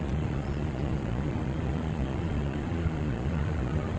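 Steady low rumble of outdoor city ambience heard from a high balcony, with no distinct events.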